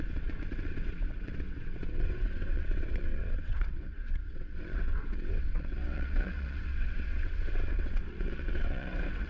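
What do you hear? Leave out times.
Dirt bike engine running and revving unevenly, its pitch rising and falling as the bike is picked slowly up a rocky creek bed, with a few knocks over the rocks.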